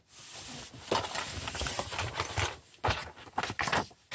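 A cardboard mailer box is opened by hand: cardboard scrapes and rustles, with a sharp snap about a second in as the lid comes free. Near the end come a few quick crinkles of a paper sheet being lifted out.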